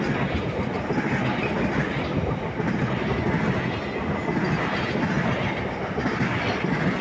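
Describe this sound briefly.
A freight train of enclosed car-carrier wagons passing close by. It makes a loud, steady rumble of steel wheels on rail, with regular clicks as the wheels cross the rail joints and a faint steady high whine.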